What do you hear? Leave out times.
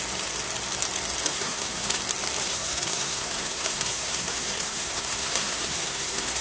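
Fish fillets cooking on foil over a wire grill rack: a steady sizzling hiss over a low hum.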